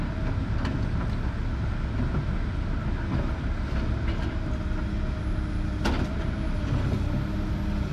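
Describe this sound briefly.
Diesel engines of a Komatsu PC220LC track excavator and a dump truck running steadily as the excavator swings and works.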